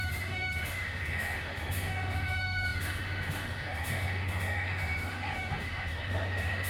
Yongfu St., 三重區, New Taipei City - Traditional temple festivals